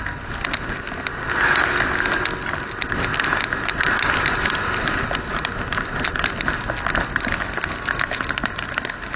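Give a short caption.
Heavy rain drops striking a handlebar-mounted action camera's housing on a moving motorcycle, heard as many sharp irregular ticks over a muffled, steady ride noise.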